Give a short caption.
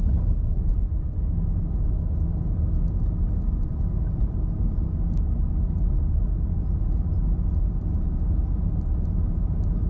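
Car driving, with steady low engine and road rumble.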